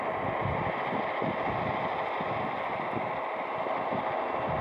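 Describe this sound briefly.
Steady rumbling noise of a moving train, with wind buffeting the microphone.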